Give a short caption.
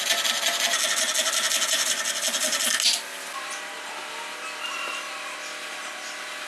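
Coping saw cutting a clear plastic strip clamped in a bench vise.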